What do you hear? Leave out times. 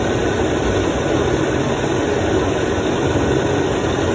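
iLife V55 Pro robot vacuum running with a steady, even whir while it is stuck in place against a door frame.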